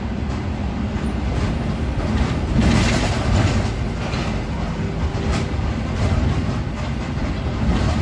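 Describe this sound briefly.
City bus underway, heard from inside: steady engine and road rumble with knocks and rattles over bumps.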